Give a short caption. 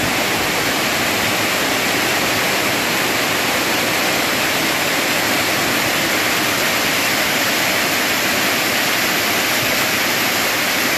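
Rain falling steadily: an even, unbroken hiss with no pauses or single drops standing out.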